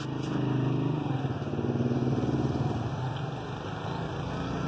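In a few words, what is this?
motorcycle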